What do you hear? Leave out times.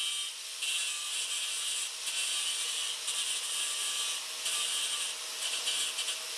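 Stick welding arc crackling and hissing steadily as a 3/32-inch 7018 low-hydrogen rod runs a bead along a ground-out crack in a cast iron boat exhaust manifold.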